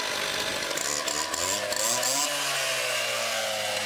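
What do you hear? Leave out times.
Gas-powered two-stroke cut-off saw with an abrasive wheel cutting through a metal light pole: a loud, steady grinding screech over the running engine.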